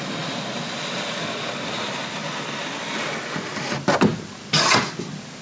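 A paper picture card being slid out of a wooden kamishibai theatre frame: a steady faint rustling hiss, then two sharp knocks a little over four and five seconds in.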